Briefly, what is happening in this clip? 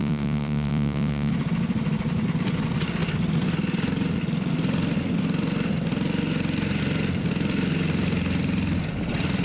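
Small single-cylinder engine of a racing kart idling steadily right by the microphone.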